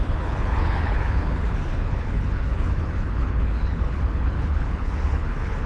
between Via Francesco Salata and Via dell'Istria, Trieste - heavy car traffic and seagulls
stairs walk from Via Francesco Salata to Via dell'Istria
Trieste, Italy, 6 September 2013